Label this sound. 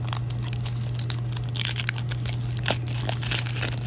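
card pack wrapper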